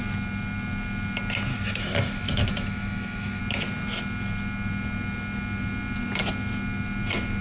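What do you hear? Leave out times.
Screwdriver scraping and clicking against the metal rim of a paint can, irregular short clicks and scrapes as dried paint is cleared from the rim so the lid will seal, over a steady electrical hum.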